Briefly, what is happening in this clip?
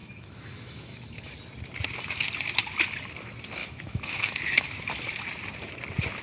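Water hyacinth being pulled from the water and piled into a small boat: rustling and crackling leaves and stems, dripping and sloshing water, and irregular knocks.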